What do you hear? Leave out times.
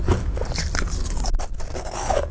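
Close-miked crunching and chewing of frozen shaved ice: a continuous run of crisp, crackling crunches as the packed ice breaks between the teeth.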